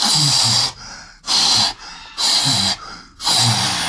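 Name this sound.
breathing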